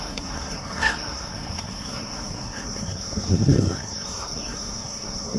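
A flock of geese honking repeatedly as they fly over, above a steady high drone of crickets. A brief low rumble comes about three and a half seconds in.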